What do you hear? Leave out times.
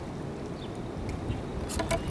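Wind buffeting the microphone.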